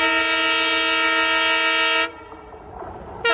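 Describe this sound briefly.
Horn of twin WDM-3D diesel locomotives.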